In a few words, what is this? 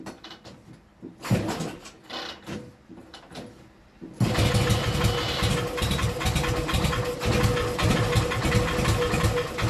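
motorcycle engine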